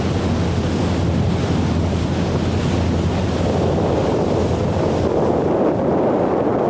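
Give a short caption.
Kingfisher Fastcatch motor boat running at planing speed, its engine a steady low drone under the rush of spray and water off the hull, with wind buffeting the microphone.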